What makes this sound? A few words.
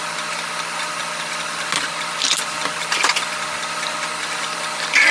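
handling noise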